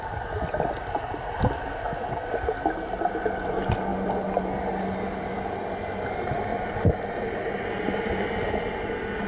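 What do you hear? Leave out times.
Muffled underwater sound picked up by a submerged camera.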